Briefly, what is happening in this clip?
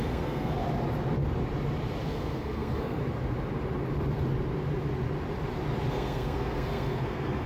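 Car driving along a city street, heard from inside the cabin: steady engine and tyre rumble.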